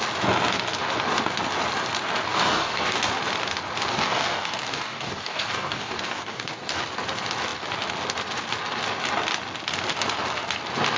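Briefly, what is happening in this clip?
Thousands of wooden matches burning in a packed sphere: a dense, steady crackling and fizzing, dotted with many small sharp pops.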